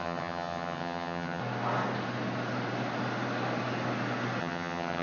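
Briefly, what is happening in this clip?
Plasser & Theurer track-renewal train's machinery running steadily with a low drone while its gantry crane works along the sleeper wagons.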